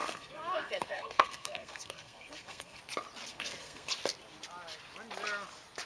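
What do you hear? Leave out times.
Pickleball paddles striking a hard plastic ball.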